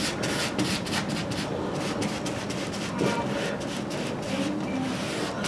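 Foam sponge brush scrubbing a gritty mix of fine pumice gel and acrylic paint back and forth across archival board: a scratchy rubbing. It comes at about four strokes a second at first and eases off midway.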